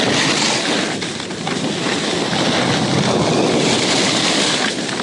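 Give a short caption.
Wind rushing over the microphone and skis scraping over packed snow during a downhill run.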